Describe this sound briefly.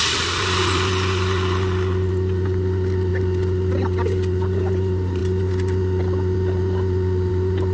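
Engine running steadily.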